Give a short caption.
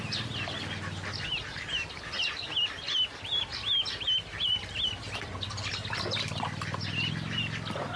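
Ducklings peeping in quick runs of short, high cheeps.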